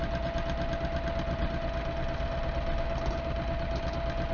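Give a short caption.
Juki TL-2010Q single-needle lockstitch sewing machine running steadily at speed, stitching rapidly and evenly, with a steady hum under the needle's clatter. It is free-motion quilting with the feed dogs dropped.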